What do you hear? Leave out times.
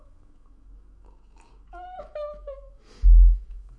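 Small mouth and sipping sounds at a mug.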